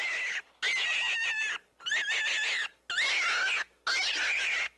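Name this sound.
animal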